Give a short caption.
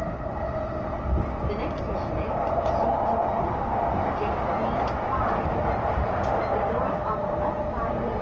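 A JR East E233 series 0 electric train running, heard from on board: a continuous rumble of wheels on rail with a steady hum and scattered sharp clicks.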